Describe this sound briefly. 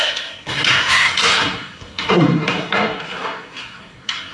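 Irregular knocks, clunks and scrapes as tube light fixtures are set down and shifted inside a wooden box.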